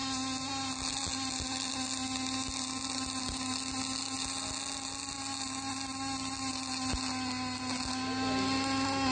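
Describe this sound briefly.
MIG welding on steel plate.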